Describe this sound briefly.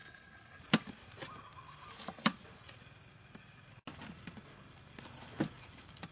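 Large kitchen knife knocking on a wooden chopping board as peeled soursop is sliced into chunks: scattered sharp knocks.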